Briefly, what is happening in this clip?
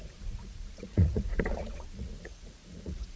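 Water lapping against a fishing kayak's hull under a low rumble, with scattered knocks and bumps.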